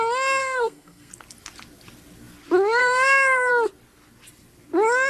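Cat meowing three times, each meow about a second long and rising then falling in pitch, with short pauses between.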